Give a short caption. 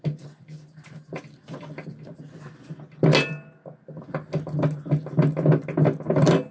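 Hammer tapping a steel punch to drive and peen a metal pin through a machete handle's bolster: irregular light metallic taps, with three much harder strikes.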